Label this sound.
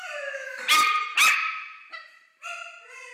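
dog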